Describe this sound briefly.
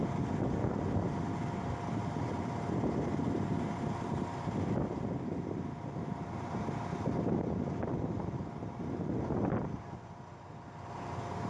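Diesel passenger train standing at the platform with its engine idling: a steady hum with two held tones over a rumble that rises and falls.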